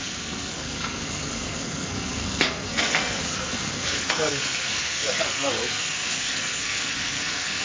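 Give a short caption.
Chicken tikka pieces frying with garlic in a metal frying pan, a steady sizzle throughout.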